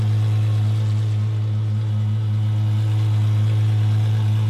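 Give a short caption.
The Apollo IE's 6.3-litre naturally aspirated V12 idles steadily at one even pitch through its exhaust.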